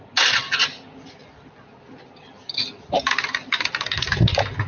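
Small metal items clinking and clattering as they are handled: a short rattle under a second in, then a longer run of clinks from about three seconds in, with a dull bump near the end.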